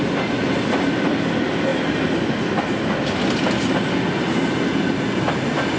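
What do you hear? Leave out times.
Cars of an EP2DM DC electric train rolling past at close range as it pulls out: steady wheel-on-rail noise with a few sharp clicks from the wheels.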